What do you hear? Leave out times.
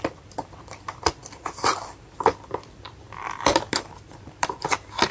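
Card-and-plastic retail packaging of a charging cable being handled and opened.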